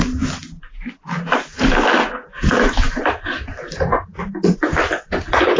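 Tuxedo cat wrestling and bunny-kicking a sweatshirt on a fleece blanket: irregular bursts of scuffling and rustling fabric, along with the cat's own noises.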